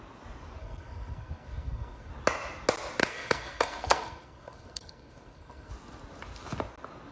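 A hollow chocolate heart is struck with a small wooden mallet about six times in quick succession until the shell cracks apart, giving sharp knocks and the crunch of breaking chocolate. Later come a few faint clicks of the broken pieces.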